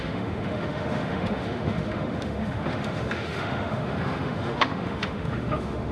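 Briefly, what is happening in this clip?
Background chatter of voices in a large hall, with a few sharp plastic clicks of table-football figures flicked against the ball.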